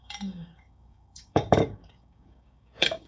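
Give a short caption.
Spoon and ceramic bowl clinking as the bowl is handled and set down.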